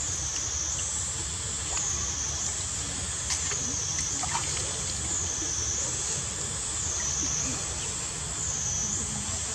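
Macaques paddling and splashing in a shallow pool of water. Behind it runs a steady hiss with a high tone that wavers up and down about every second and a half.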